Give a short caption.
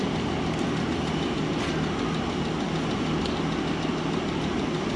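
A steady machine drone running without a break, with water from a hose spraying onto a concrete floor and splashing against a pillar.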